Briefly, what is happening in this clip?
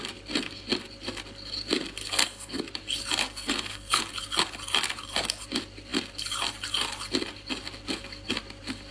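Hard clear ice being bitten and crunched between the teeth.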